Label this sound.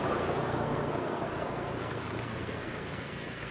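ocean waves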